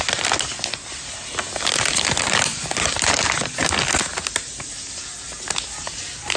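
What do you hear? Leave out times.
Metallic anti-static shielding bag and clear plastic packaging bag crinkling as they are handled and lifted out of a cardboard box.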